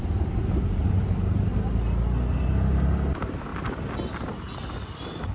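Auto-rickshaw's small single-cylinder engine running as it drives through street traffic, heard from the passenger seat; its low rumble drops away about two-thirds of the way through.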